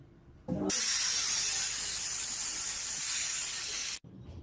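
United aluminium pressure cooker whistling: steam hisses hard through the weight valve for about three seconds, the sign that the cooker has come up to pressure, then cuts off suddenly.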